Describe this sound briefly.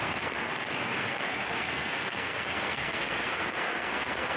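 Heavy rain pouring onto a street: a dense, steady hiss of rain splashing on the road.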